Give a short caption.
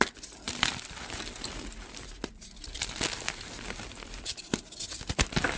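Hands squeezing and crushing soft blocks of dyed gym chalk, the powdery chalk crunching and crumbling between the fingers in dense, irregular crackles, with a few very brief pauses.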